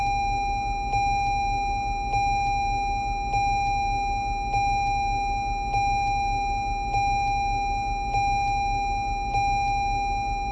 Sound effects > Vehicles
BEEPVeh-Samsung Galaxy Smartphone, CU Warning Chime, Slow, Toyota Highlander, Looped Nicholas Judy TDC
A slow warning chime on a Toyota Highlander.
toyota-highlander, Phone-recording, chime, warning, car, slow